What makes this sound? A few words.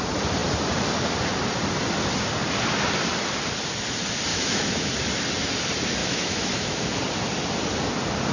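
ocean waves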